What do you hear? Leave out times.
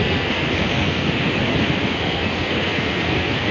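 Steady, even rush of sea surf and wind, with no distinct breaking waves or other events.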